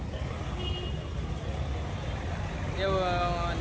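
Steady low outdoor background rumble. A man's voice comes in about three seconds in.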